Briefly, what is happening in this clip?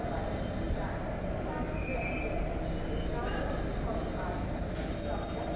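Passenger train's wheels and brakes giving a steady, high-pitched squeal over a low rumble as the train draws to a stop at a platform.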